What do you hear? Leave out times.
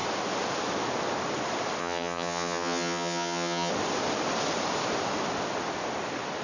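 Baltic Sea surf washing onto the shore, a dense steady wash that swells and eases slowly, with some wind on the microphone.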